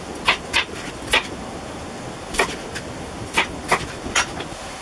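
Kitchen knife chopping a raw potato into cubes on a plastic chopping board: about eight or nine short knocks at uneven spacing as the blade cuts through and strikes the board.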